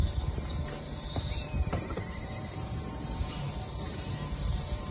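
Steady high-pitched insect buzzing from the surrounding greenery, with one louder trill that stops about four seconds in.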